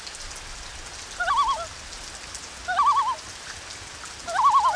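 A bird's warbling call, heard three times about a second and a half apart, over a steady hiss.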